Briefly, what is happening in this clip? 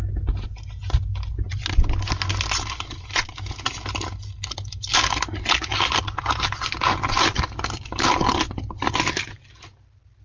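Foil wrapper of a Panini Mosaic Euro trading-card pack being torn open and crinkled by hand.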